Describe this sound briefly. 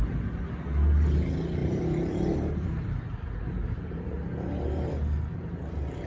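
Muffled road traffic from outside, with vehicles swelling and fading as they pass, over a low rumble and a few heavier low thumps.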